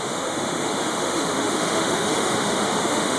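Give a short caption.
Flooded river rapids: a steady rush of whitewater pouring over rocks, the river swollen by heavy rainfall.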